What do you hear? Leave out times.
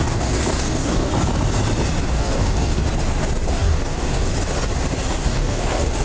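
A Norfolk Southern freight train passing close by.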